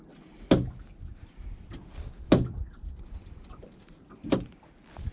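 Three sharp knocks about two seconds apart over a low rumble of wind and water: waves slapping against the hull of a small boat at sea.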